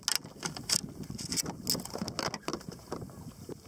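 Wind rumbling on the microphone, with many irregular sharp clicks and taps running through it.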